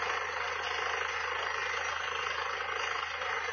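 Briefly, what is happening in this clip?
Truck-mounted borewell drilling rig drilling: a loud, steady rush of air and rock dust blowing out of the bore over the rig's running engine.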